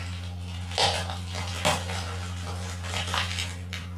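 Bubble wrap and cardboard packaging rustling and crinkling as items are unpacked by hand, with two sharper knocks about one and two seconds in, over a steady low hum.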